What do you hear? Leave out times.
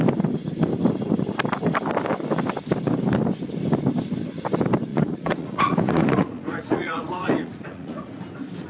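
Heritage railway passenger carriage running along the track, heard from on board.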